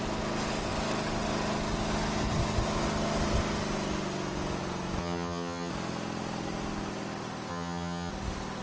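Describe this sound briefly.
MTD 995-series garden tractor engine running under load while its Kwik-Way hydraulic front loader lifts a heavy small diesel engine and generator off a trailer, a load that is way too heavy for this tractor.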